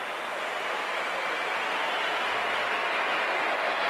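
Stadium crowd noise, a steady even hubbub that grows slowly louder.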